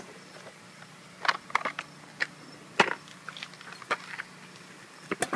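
Scattered light clicks and knocks from handling a paintball marker and a clear plastic parts box: about a dozen short taps, the sharpest about two and a half seconds in and a quick cluster near the end.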